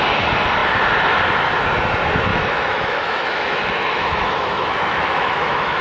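Boeing 737-800's CFM56 jet engines running at idle with a steady whine and rush while the airliner is pushed back by a tug.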